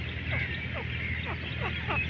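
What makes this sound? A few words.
francolin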